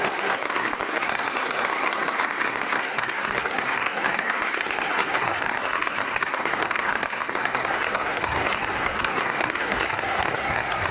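Audience applauding: steady, dense clapping from a crowd.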